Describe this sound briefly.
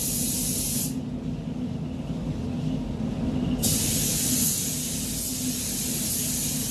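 Compressed-air paint spray gun hissing in long passes while panels are sprayed.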